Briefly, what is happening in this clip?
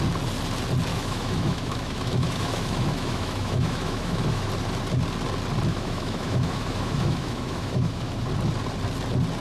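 Heavy rain on a vehicle, heard from inside, as a steady wash of noise.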